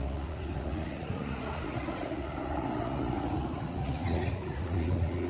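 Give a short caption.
Diesel engines of loaded Mitsubishi Canter trucks running under load as they crawl through deep mud: a steady low rumble.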